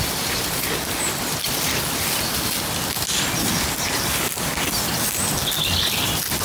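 Zwartbles sheep cropping grass: faint, crisp tearing clicks at irregular intervals, about one or two a second.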